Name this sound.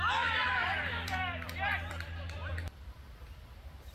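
cricket bat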